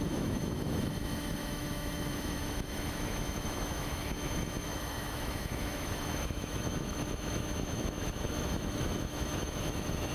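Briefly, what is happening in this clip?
Model airplane's motor and propeller running steadily in flight, a constant droning whine with a dense rush of air over the microphone on board. The pitch and level hold nearly even throughout.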